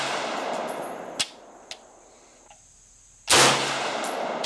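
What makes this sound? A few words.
rifle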